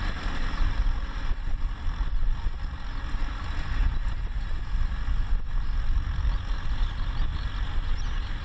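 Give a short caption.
Kubota M6040SU tractor's diesel engine running steadily under load as it pulls a disc plough through dry soil.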